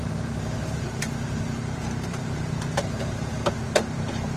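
Suzuki F6A three-cylinder engine of a Multicab idling steadily, warmed up to normal running temperature with its new thermostat open, heard from inside the cab. A few short light clicks come about two and a half to four seconds in.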